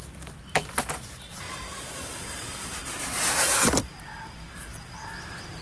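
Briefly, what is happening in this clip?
A cardboard shipping carton being opened by hand: a few sharp clicks and crackles of flaps and tape.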